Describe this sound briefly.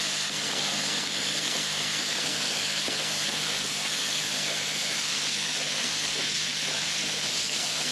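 YesWelder CT2050 plasma cutter, running off its built-in compressor, cutting a disc out of aluminium sheet: a loud, steady hiss of the plasma arc and air jet.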